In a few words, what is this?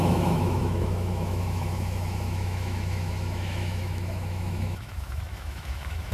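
engine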